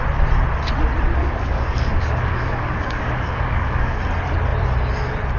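Outdoor walking ambience: a steady low rumble with a few light footstep-like clicks and faint distant voices of passers-by.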